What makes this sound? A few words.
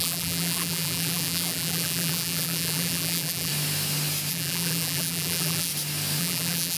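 belt grinder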